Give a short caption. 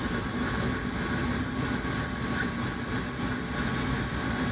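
Industrial FDM 3D printer running: a steady mechanical hum and whir from its print-head cooling fan and stepper motors as it prints.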